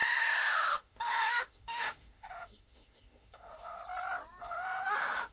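Free-range chickens calling loudly: one long drawn-out call at the start, a couple of short ones, then another long stretch of calling near the end.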